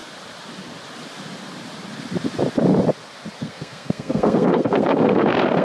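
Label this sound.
wind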